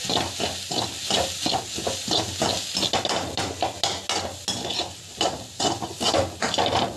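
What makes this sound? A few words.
stirring spatula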